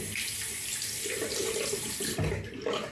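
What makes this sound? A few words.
water tap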